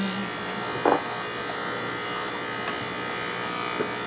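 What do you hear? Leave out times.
Corded electric hair clippers fitted with a number-three guard running with a steady buzz while cutting the sides of a mannequin head, taking the fade a guard lower to blend it.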